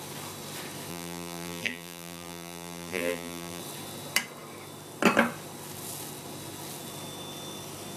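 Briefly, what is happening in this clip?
A metal spoon stirring thick soap foam in a pot, clinking against the pot's side a handful of times at irregular intervals over a steady low hiss.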